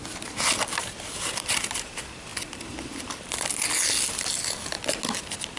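Plastic-foil wrapper of a Pokémon trading card booster pack crinkling as it is handled and worked open by hand. There are a few crinkles about half a second in, then a longer stretch of crackling about three seconds in, with sharp ticks near the end.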